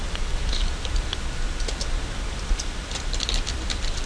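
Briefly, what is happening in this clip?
Typing on a computer keyboard.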